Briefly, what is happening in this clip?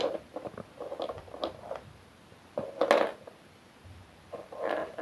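Small plastic toy dinosaurs being picked up, tapped and slid on a laminate floor: faint, irregular little knocks and scrapes in several short clusters.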